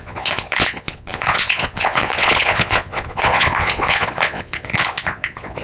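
Small plastic Beyblade spinning-top parts handled and fitted together in the hands, close to the microphone: an irregular run of clicks, taps and short rustles.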